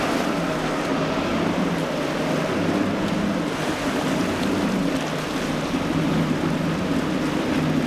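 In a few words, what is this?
outboard motor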